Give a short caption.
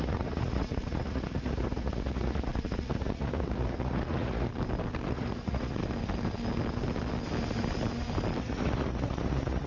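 Off-road vehicle's engine running steadily at idle under heavy wind noise on the microphone.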